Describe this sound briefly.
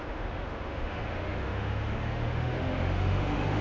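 City street traffic.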